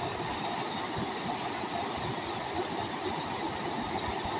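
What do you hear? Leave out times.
Waterfall: water pouring and splashing in a steady, unbroken rush.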